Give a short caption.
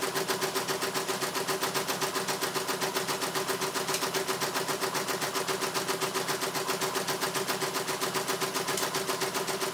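CNY E900 computerised embroidery machine stitching a test design: a fast, even needle rattle over a steady motor hum, running without a break.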